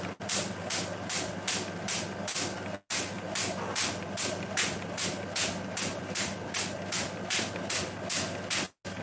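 Jump rope slapping a tile floor with each hop, in a steady rhythm of about three sharp slaps a second, over a low steady hum. The sound cuts out briefly three times.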